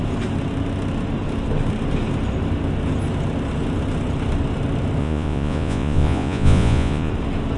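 City bus interior: the engine running with steady road and cabin noise as the bus travels, with two short knocks or rattles a little past two-thirds of the way through.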